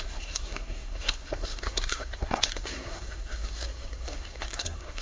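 Close-miked mouth sounds of chewing soft, sugar-coated twisted fried bread: irregular wet clicks and smacks over a steady low hum.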